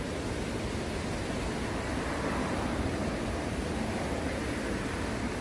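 Small sea waves washing onto a sandy beach: a steady rush of surf that swells slightly near the middle.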